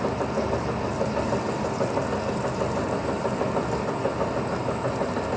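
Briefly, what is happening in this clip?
Turret lathe running steadily while cutting a large aluminum blank held in its chuck.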